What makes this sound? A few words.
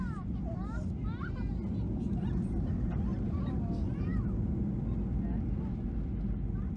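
airliner cabin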